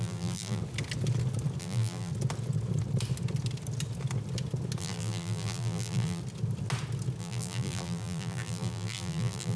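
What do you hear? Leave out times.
Wood fire crackling in an open fireplace: irregular sharp pops and snaps over a steady low rumble from the burning logs.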